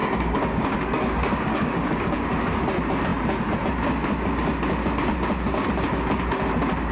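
Indian wedding brass band playing loudly, led by a big bass drum beaten right by the microphone, with snare drums and brass horns in a dense, driving rhythm.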